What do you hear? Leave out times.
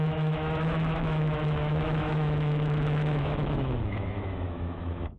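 Blade 350QX quadcopter's motors and propellers whirring with one loud, steady hum, heard close up from a camera mounted on the quad.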